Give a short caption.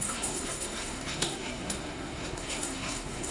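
A person chewing a mouthful of chicken close to the microphone, with repeated wet smacks and clicks of the mouth.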